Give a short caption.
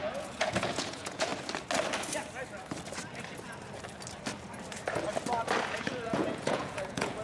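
Swords striking shields and helmets in a bout of armoured combat.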